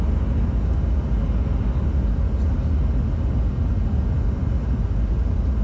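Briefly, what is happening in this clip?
Steady, loud low rumble of a Boeing 717 heard from inside the passenger cabin: the drone of its two rear-mounted Rolls-Royce BR715 turbofans and airflow over the fuselage, heavy in the bass, without a break.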